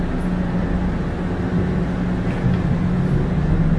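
Inside a moving SFO AirTrain car, an automated people mover: steady motor hum and rolling rumble. The motor's tone drops slightly in pitch near the end.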